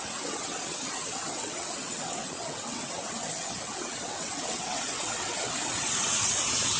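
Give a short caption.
Mountain stream cascading over rocks in small waterfalls.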